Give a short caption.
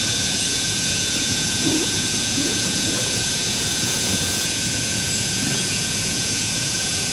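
Steady, high-pitched chorus of forest insects, several even tones held over a hiss.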